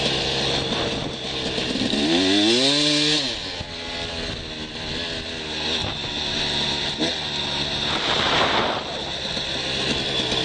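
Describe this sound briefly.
Motorcycle engines revving up and down over and over.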